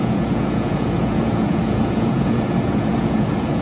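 Steady mechanical hum and noise with a low drone, like a fan or air conditioner running, unchanging throughout.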